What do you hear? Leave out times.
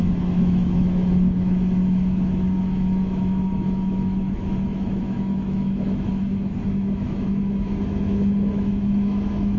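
Car driving along a road, heard from inside the cabin: steady engine and tyre noise with a drone that slowly rises in pitch.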